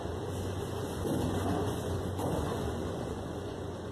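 A quiet room with a few soft thuds and rustles, about a second in and again a little past halfway, as a door is pushed open and someone steps through it.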